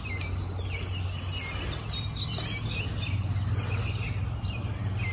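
Birds chirping, with a fast high trill from about one to three seconds in, over a steady low hum of outdoor background noise.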